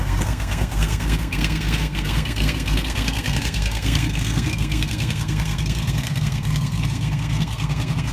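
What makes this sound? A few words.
car engine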